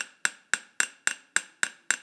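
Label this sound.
spoon on glass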